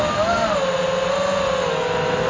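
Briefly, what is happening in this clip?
FPV quadcopter's brushless motors whining, the pitch wavering up and down with the throttle.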